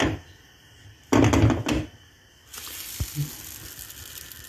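Pancake turned over with a spatula in a nonstick frying pan: a short scraping clatter as it is flipped, then the raw batter side sizzling steadily against the hot pan.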